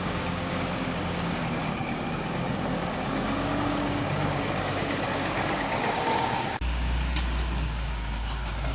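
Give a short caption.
Tractor engines running while working. First a small tractor churns through flooded mud.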